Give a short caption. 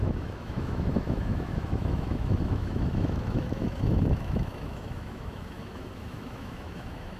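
City street traffic noise.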